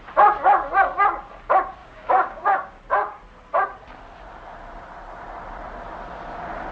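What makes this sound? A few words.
dog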